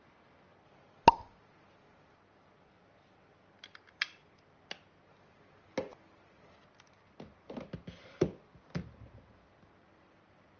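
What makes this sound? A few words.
pouring milk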